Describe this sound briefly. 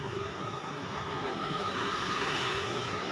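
Intercity coach's diesel engine running as the bus drives up and passes close, with motorcycles going by.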